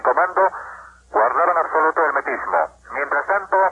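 Only speech: a newsreader reading a news report in Spanish, with short pauses about a second in and near the end. The voice sounds dull, with no high end, as on an old broadcast recording.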